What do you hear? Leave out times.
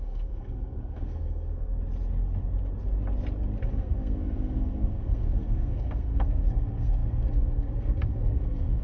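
Cabin noise of a 2010 Land Rover Freelander 2 driving along a rutted dirt track: a steady low rumble of engine and tyres.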